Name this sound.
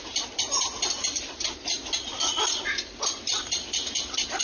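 egret chick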